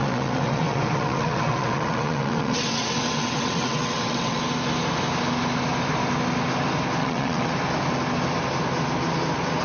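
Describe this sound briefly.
Mack E7 12-litre inline-six turbo diesel idling steadily.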